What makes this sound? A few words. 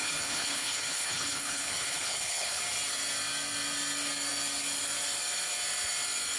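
track saw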